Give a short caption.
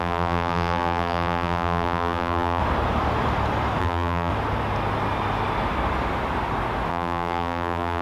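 Diesel engine of an InterCity 125 (HST) power car running as the train pulls away and draws off into a tunnel, the rumble fading slowly.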